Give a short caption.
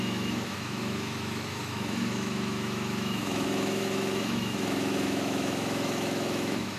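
The 13.5 HP Briggs & Stratton engine of a MIVA VA08 mini excavator runs steadily while the boom, arm and tracks are worked.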